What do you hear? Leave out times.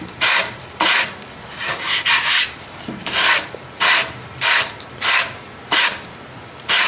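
Hand sanding with a wood block wrapped in 150-grit sandpaper on a cello's curved wooden body.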